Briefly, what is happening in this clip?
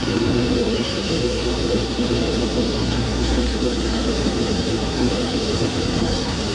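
Steady machinery hum of constant pitch over a low rumble, like a generator or engine running in the shipyard.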